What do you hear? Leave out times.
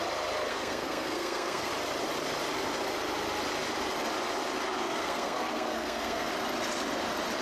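Bell 429 twin-turbine helicopter lifting off and climbing away, its main rotor and turbines running at take-off power with a steady, dense noise.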